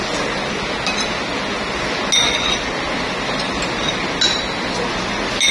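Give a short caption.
Metal spoon and fork clinking and scraping against a ceramic plate while eating.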